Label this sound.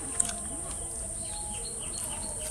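insects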